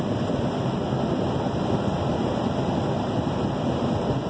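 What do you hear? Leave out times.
Steady road and wind noise of a vehicle driving on a highway, heard from inside its cab.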